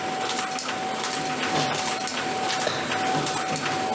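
Fully mechanical butter filling, forming and wrapping machine running: a steady whine under a regular, repeating cycle of metallic clicks and clatters from its mechanism as it forms and wraps packets.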